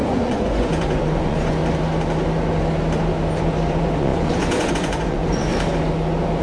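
City bus under way, heard from inside the passenger cabin: a steady engine drone over road rumble. The engine note falls near the start, then holds steady.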